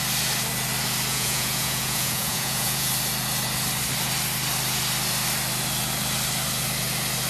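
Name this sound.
pressure washer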